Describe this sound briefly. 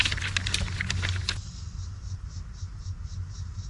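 Small crinkles and clicks of handling on a plastic bag.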